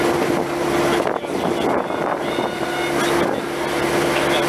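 Diesel locomotive running as it rolls along the track, heard from on board, with a steady hum, scattered clicks and knocks, and wind on the microphone.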